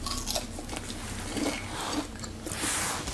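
A person biting into and chewing a strip of crisp maple candied bacon, with scattered small clicks.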